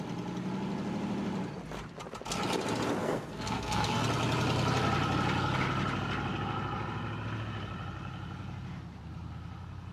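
Car engine running with a rougher, noisier stretch about one and a half to two and a half seconds in, then a steady run that slowly fades away.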